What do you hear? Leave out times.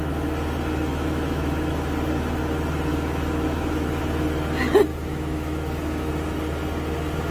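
Kubota tractor's diesel engine running steadily under load, heard from inside the cab as it drives through muddy ruts.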